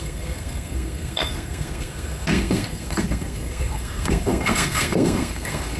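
Hand tools being handled on a concrete floor: scattered light metallic clicks as a socket wrench and a pipe extension are fitted together on a crankshaft nut, then a group of dull knocks as a wooden plank is set down, the loudest near the end.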